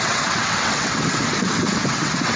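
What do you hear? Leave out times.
Wind buffeting the microphone of a camera carried by a moving skier, in irregular low gusts over a steady hiss of skis sliding on packed snow.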